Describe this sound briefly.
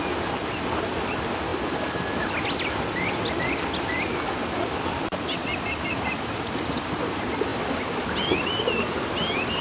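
Steady rush of a flowing river, with small birds chirping in short high notes and a few brief whistles scattered over it.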